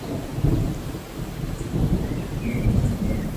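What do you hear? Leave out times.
Heavy rain falling steadily on foliage, with rolling thunder rumbling on and off.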